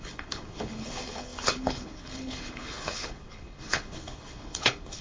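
Soft paper rustling as the pages and paper tags of a handmade junk journal are handled and turned, with a few light clicks of paper and card.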